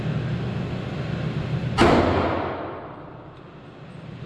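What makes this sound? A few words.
pistol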